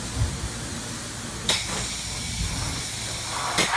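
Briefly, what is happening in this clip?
Spray foam gun hissing as open-cell foam insulation is sprayed.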